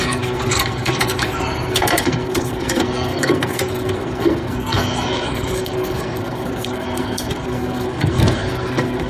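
Scattered light clicks and taps of metal parts being handled as a perforated steel screen is fitted back onto a sheet-metal fireplace blower housing, with the sharpest knocks about two seconds in and again near the end.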